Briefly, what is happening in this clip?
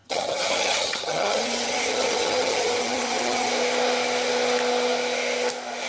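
Electric blender grinding rolled oats into oat flour.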